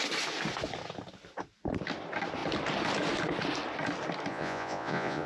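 Footsteps of a person walking briskly while carrying fishing gear, with the gear knocking and rustling irregularly over outdoor noise.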